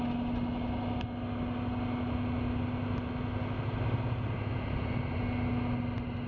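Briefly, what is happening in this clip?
2005 International 7600 roll-off truck's diesel engine running steadily while its hydraulic hoist raises the roll-off frame. The hum shifts pitch several times as the load on it changes.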